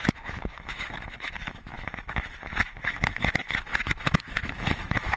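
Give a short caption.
Irregular rubbing, scraping and knocking of a dog-mounted action camera as the dog moves about and is handled. Rustling and thumps run throughout, with frequent sharp clicks.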